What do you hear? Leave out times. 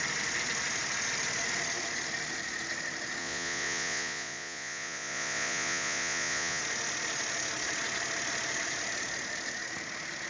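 Mercedes-Benz M112 3.2-litre V6 idling steadily with the bonnet open, with a faint high whine over the engine note. It grows louder and quieter several times without stopping.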